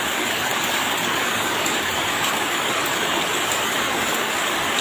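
Heavy rain falling steadily on the street and roofs, an even, unbroken hiss.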